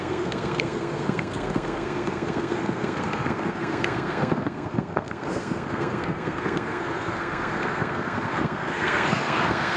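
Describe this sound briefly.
Steady rush of wind over the microphone and road noise while riding a bicycle beside highway traffic.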